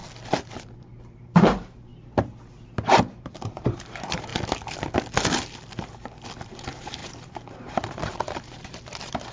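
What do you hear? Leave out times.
Foil card packs crinkling and cardboard boxes rustling as they are handled and opened.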